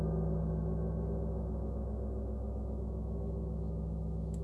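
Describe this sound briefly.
A 36-inch Sun Gong played with felt-headed mallets.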